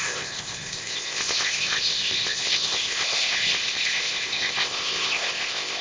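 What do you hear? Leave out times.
Fish pieces frying in hot oil in an iron wok, sizzling with scattered crackles and pops.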